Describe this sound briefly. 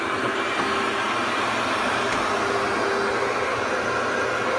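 Oxy-Dry Workhorse upright vacuum cleaner running steadily as it is pushed over carpet, pulling up dust and dried skin.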